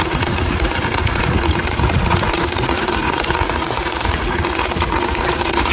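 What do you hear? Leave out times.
Bicycle rolling along a paved path: a steady rumble of tyre and road noise with many small rattles and clicks from the moving bike and the handheld phone.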